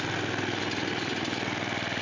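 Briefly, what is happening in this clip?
Walk-behind tractor's small petrol engine running as the converted mini-tractor pushes snow with its front blade, its pitch rising and falling with the throttle. The sound changes abruptly at a few points.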